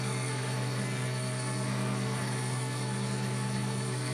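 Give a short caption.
Steady mechanical drone of V-process (vacuum) molding line machinery.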